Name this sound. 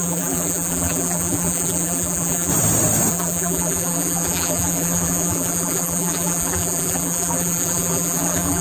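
insects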